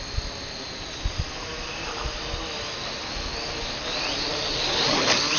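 Ares Ethos QX130 micro quadcopter's small motors and propellers whining, the pitch wandering as it fights the wind and is blown back, growing louder as it comes closer. A sharp knock near the end as it comes down on the grass, with a few faint low wind thumps on the microphone earlier.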